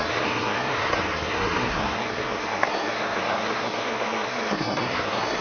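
Steady wind rushing over the microphone on a ship's open deck, with a low rumble underneath that drops away about two and a half seconds in.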